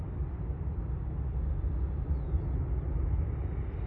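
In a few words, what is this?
jet airliner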